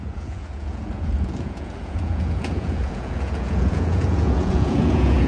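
Amtrak California bilevel passenger cars of a departing train rolling past, a steady low rumble of wheels on rail with a single click about a third of the way through. The rumble grows louder near the end.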